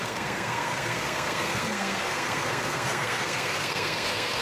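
Model electric trains running on a layout: a steady rolling rattle and hum of metal wheels on the track and the train motors, growing a little louder near the end as passenger cars pass close by.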